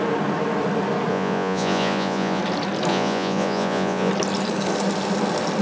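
Panko-breaded carp pieces deep-frying in a small pan of hot oil: a crackling sizzle that grows louder about two seconds in, over a steady low hum.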